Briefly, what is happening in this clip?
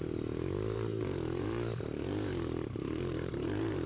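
Single-cylinder four-stroke pit bike engine climbing a steep dirt trail, heard from on the bike, its pitch rising and falling as the throttle is worked.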